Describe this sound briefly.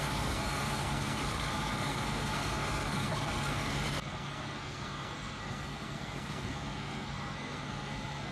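A steady mechanical hum with a fixed low drone under a broad hiss.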